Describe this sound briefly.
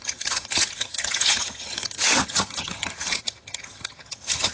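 Foil wrapper of a Topps trading-card pack crinkling as it is handled and torn open.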